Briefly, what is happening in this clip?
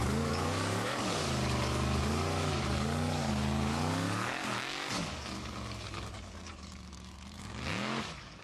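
Unlimited-class formula offroad buggy's engine revving hard.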